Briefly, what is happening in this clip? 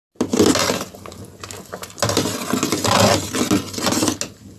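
Metal spoon stirring and scraping in a metal pot of thick ogbono soup, in irregular bursts of clatter with quieter pauses between.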